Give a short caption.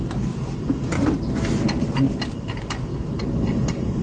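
Plastic clicks and knocks from a Laurastar steam iron and its boiler base being handled and its switches worked.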